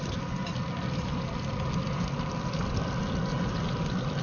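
A steady machine drone: a low rumble with a thin, constant whine above it, running without change.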